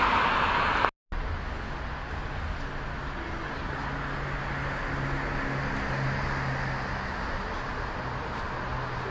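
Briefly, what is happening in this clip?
Road traffic: a steady hum of cars on a multi-lane road.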